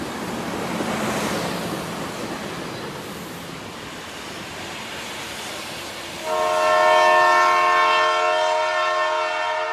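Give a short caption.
A train rumbling along the rails.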